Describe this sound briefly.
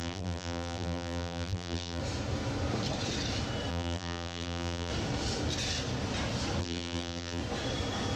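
Machinery running with a steady, loud rumble, with scattered sharp clicks and clatter over it.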